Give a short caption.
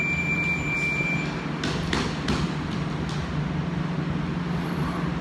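A steady low mechanical hum with a rushing noise.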